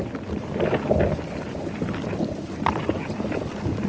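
Rumbling, crackling noise with irregular clicks and knocks and no steady tone: an experimental soundscape made from field recordings and sound samples.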